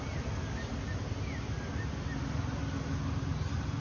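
Steady low outdoor rumble and hiss, with a few faint, short, high chirps.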